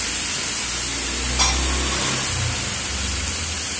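Moringa drumstick pieces, onion and tomato frying in oil in a kadai, a steady sizzle, with one brief tap about one and a half seconds in.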